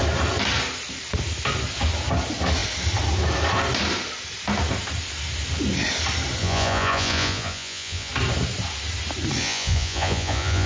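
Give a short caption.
Irregular knocks and clicks with several short hissing swishes, from a sewer inspection camera's push cable being fed down the line and handled.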